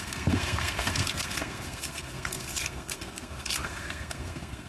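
Scissors snipping through a foam draft-excluder strip near the start, followed by scattered light clicks and rustles as the strip is handled and pressed into place, over a low wind rumble on the microphone.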